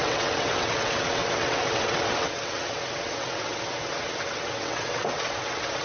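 Steady background hiss with a faint hum, dropping abruptly to a quieter hiss about two and a half seconds in; one faint click near the end.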